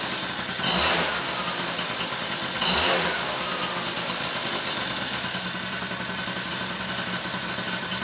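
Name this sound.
scooter engine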